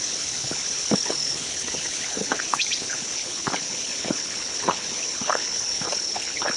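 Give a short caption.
Footsteps crunching on a dirt forest trail over the steady hiss of creek water, which slowly fades.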